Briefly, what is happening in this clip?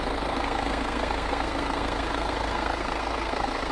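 BMW X1 xDrive20d's 2.0-litre four-cylinder turbodiesel idling steadily, heard with the bonnet open.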